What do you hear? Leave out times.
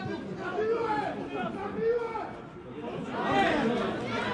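Several men's voices talking and calling out over one another, the chatter of spectators at the touchline; the words are not made out.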